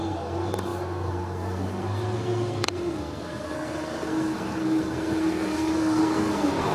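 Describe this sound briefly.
A motor vehicle's engine running with a steady hum.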